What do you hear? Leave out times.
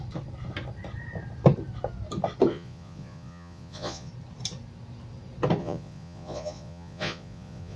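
Irregular clicks and knocks.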